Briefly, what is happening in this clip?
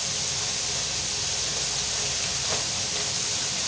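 Vegetables sizzling in a hot wok, a steady hiss, with a few scrapes and taps of a metal spatula against the wok.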